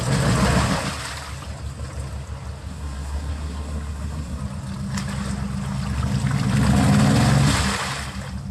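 Chevrolet Suburban's engine revving as it strains to pull out of a deep mud hole: a burst of revs at the start, a lower steady run, then a longer rev that builds and drops off sharply about a second before the end.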